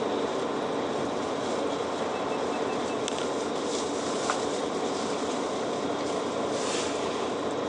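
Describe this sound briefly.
Steady mechanical hum inside a city bus's passenger cabin, with a few faint clicks and rattles.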